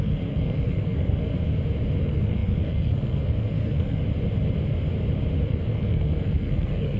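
Steady flight-deck noise of an Airbus A320 on final approach: a low rumble under an even hiss of air and engines, with no sudden events.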